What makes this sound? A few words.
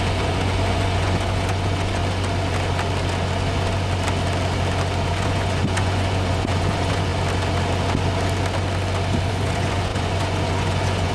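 engine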